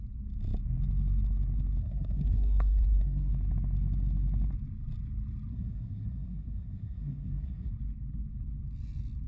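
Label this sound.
boat engine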